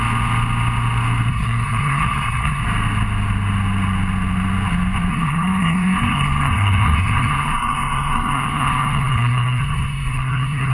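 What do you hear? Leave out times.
Suzuki GSR600 inline-four motorcycle engine running at road speed under a steady rush of wind and road noise.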